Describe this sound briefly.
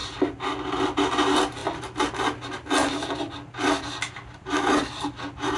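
Hand bench chisel paring wood inside a recessed pocket, a long run of short, irregular scraping and shaving strokes as chips are cut away.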